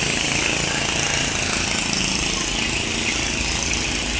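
A steady engine drone with hiss, with no distinct knocks or changes.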